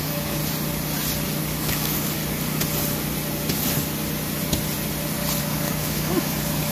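Electric inflation blower keeping an inflatable water slide up, running with a steady hum.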